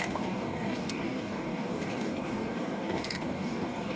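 Steady low rumble of an idling car, heard inside the cabin, with a couple of faint sips through a straw.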